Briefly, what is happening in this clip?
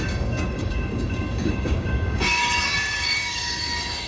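Loaded rock hopper cars of a freight train rolling past.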